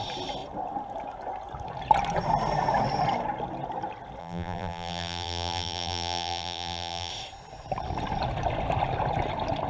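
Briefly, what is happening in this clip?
Scuba regulator breathing underwater: a hissing inhale.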